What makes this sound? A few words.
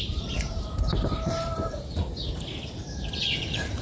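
rooster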